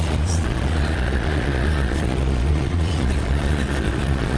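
Steady low rumble of a car driving along the road, heard inside the cabin: road and engine noise.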